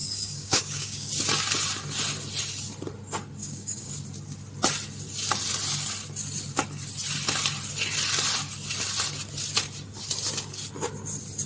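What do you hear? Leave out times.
Blocks of dried baking soda crushed and crumbled between the fingers and pressed into loose baking soda powder: soft crunchy crackles in irregular bursts with sharp little snaps, over a low steady hum.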